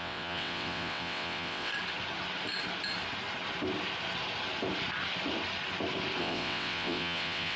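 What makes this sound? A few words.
frying pan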